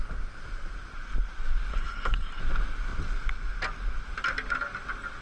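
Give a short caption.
Steady rush of whitewater pouring over a waterfall.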